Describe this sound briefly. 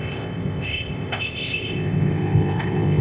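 Steady low rumble of road traffic and running engines.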